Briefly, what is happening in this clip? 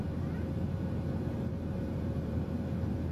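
Steady jet airliner cabin noise in cruise: the drone of the jet engines and rushing air, with a faint steady whine.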